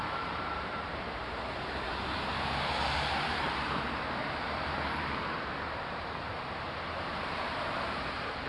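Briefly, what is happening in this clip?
Busy road traffic, with a red double-decker bus and cars passing close by; engine and tyre noise swells and fades several times as vehicles go past.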